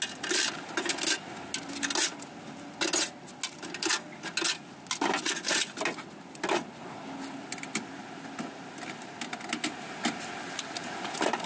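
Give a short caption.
Irregular metal clinks, rattles and knocks as scrap air-conditioner parts are handled and taken apart by hand on a truck tailgate, with no steady machine sound.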